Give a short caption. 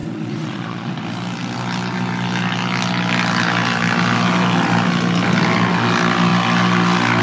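A drone's propellers humming steadily, with the off-road race cars' engines running underneath.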